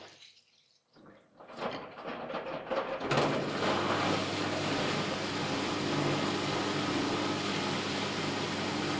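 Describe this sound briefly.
Washing machine running, with water rushing and a steady motor hum.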